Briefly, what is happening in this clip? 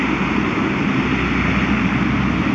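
Turbo Commander's twin Garrett TPE331 turboprops on approach and landing rollout.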